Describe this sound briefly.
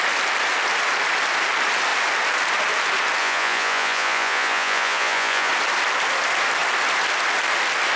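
Large concert-hall audience applauding, a dense, even clapping that holds at a steady level without dying down.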